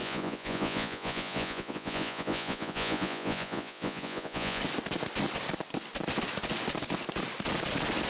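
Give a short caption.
Ground-fired fireworks cakes going off in a dense barrage of rapid bangs and crackle.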